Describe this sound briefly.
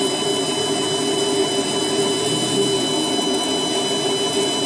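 7x12 mini lathe running steadily under load as a parting tool cuts through a spinning stainless steel bar, a continuous machine hum with a steady high whine.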